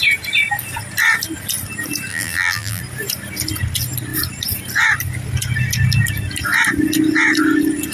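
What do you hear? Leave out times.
Birds chirping in short, scattered calls over a faint low rumble.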